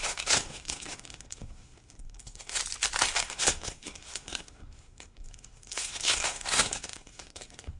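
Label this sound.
card pack wrapper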